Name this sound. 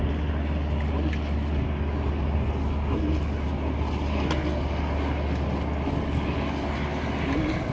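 airplane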